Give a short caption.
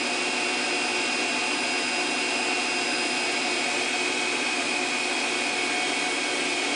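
Electric stand mixer switched on after two clicks.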